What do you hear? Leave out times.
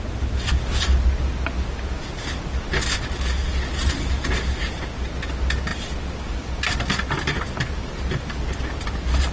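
Handling noise: scattered clicks, knocks and rustles as gear is moved about.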